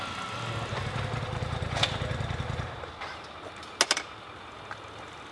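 A vehicle engine rumbles low and loud for about two seconds, then fades away. Two sharp clicks come through, one in the middle and a louder one near the end.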